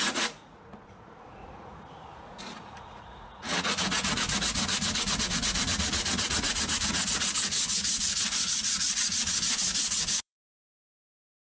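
Coarse 80-grit sandpaper rubbed by hand over the gelcoat of a fiberglass seat cowl wet with cyanoacrylate, working up sanding dust into the setting glue to fill the cracks. A brief scrub at the start, then about four seconds in fast, even back-and-forth strokes that cut off suddenly near the end.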